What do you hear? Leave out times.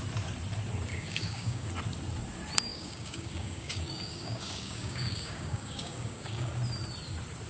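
Outdoor field ambience.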